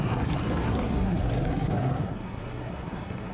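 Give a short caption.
Go-kart running at speed.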